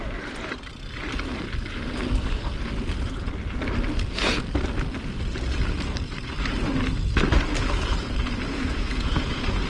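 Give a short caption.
Mountain bike riding down a dirt singletrack trail: tyres rolling over dirt with rattles and knocks from the bike, and wind rumbling on the microphone.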